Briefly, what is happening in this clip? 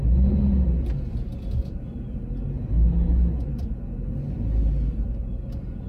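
Chevy Silverado pickup engine running, heard from inside the cab as the truck pulls away.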